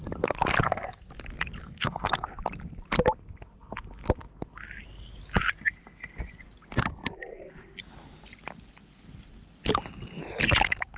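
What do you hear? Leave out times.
Sea water sloshing and slapping against a kayak's hull, with irregular sharp knocks and splashes.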